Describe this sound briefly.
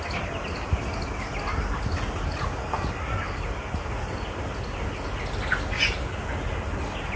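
Flock of broiler chickens, about 24 days old, giving faint scattered short chirps and cheeps over a steady low rumble.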